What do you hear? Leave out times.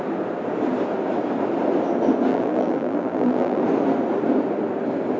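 JR Kyushu 103 series 1500-subseries electric train heard from inside its motor car (MoHa 103-1503) running through a subway tunnel.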